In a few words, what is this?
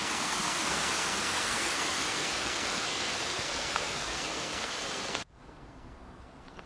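rushing water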